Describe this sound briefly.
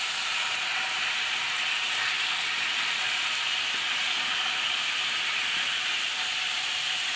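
Hot oil sizzling and crackling steadily in a frying pan as kupaty sausages fry.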